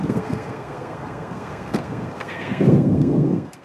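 Wind buffeting the microphone in gusts over a steady rush of wind and river water. One gust comes right at the start and a louder one about three seconds in.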